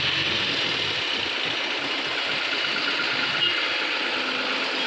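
Diesel engine of a loaded multi-axle lorry running steadily as the lorry moves slowly past.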